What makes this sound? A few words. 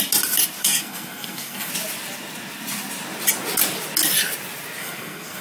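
ladle and bowl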